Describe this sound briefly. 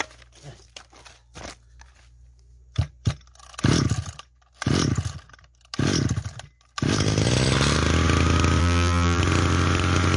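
Robin 232 33 cc two-stroke brush cutter engine being started: a few knocks and pulls.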